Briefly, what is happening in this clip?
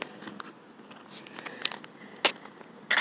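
Footsteps on asphalt with scattered sharp clicks and scrapes at an irregular pace.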